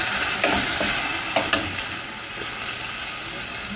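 Chopped onion sizzling in hot oil in a pan, stirred with a wooden spatula that makes a few light scrapes and taps. The sizzle eases off slightly as the onion settles into the oil.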